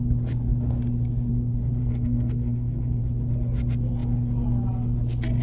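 Pen scratching on paper in short, faint, irregular strokes as black markings are filled in on a drawing, over a steady low hum.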